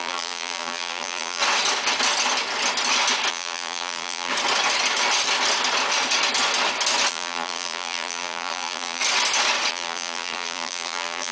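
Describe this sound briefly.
Miniature drill rig's electric drill motor spinning the drill rod while the bit grinds into a rock sample under steady weight on bit.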